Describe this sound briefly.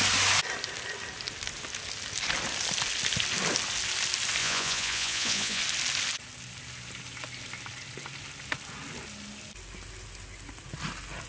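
Food sizzling as it fries in a hot pan, stirred with a utensil that clicks and scrapes against the pan.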